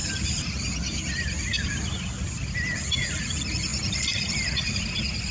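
Marsh ambience: steady high-pitched insect chirring over a low rumble, with short, sharp bird calls every second or so, several of them sliding downward in pitch. The sharpest call comes about four seconds in.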